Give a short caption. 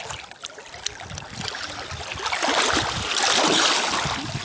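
Sea water sloshing and splashing around a person moving chest-deep in shallow water.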